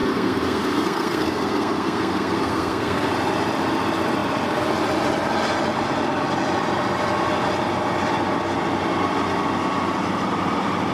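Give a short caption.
Caterpillar 637 wheel tractor scrapers' twin diesel engines running steadily, the engine note drifting slowly up and down in pitch.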